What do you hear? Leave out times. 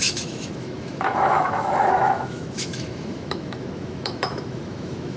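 Laboratory glassware and a porcelain Büchner funnel handled on a bench.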